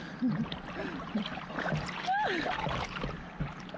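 River water sloshing and gurgling around a person wading chest-deep beside an inflatable paddle board, with a couple of brief wordless voice sounds.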